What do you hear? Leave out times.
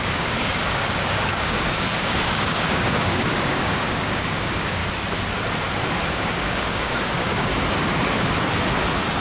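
Surf of small waves breaking and washing up a sandy beach.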